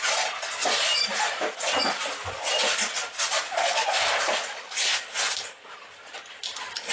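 Hands handling a manual four-axis positioning stage: an Allen key scraping and clinking in its metal fittings and the handwheels being turned, giving irregular scrapes and rubs with small squeaks. It goes fainter about five seconds in.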